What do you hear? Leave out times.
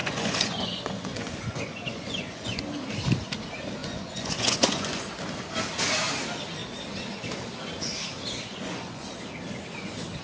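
Outdoor ambience of small birds chirping.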